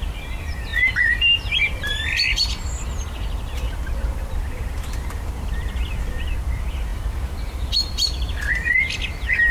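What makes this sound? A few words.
bird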